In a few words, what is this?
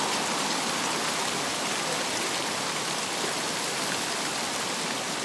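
rain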